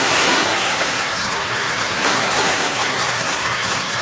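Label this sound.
rain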